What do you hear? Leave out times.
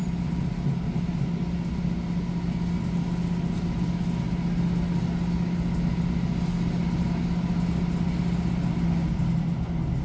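Cabin sound of a British Rail Class 156 Super Sprinter diesel multiple unit under way, heard from inside the passenger saloon: the underfloor Cummins diesel engine runs with a steady hum over wheel-and-rail rumble.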